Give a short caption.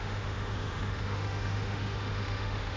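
A car engine running with a steady low hum.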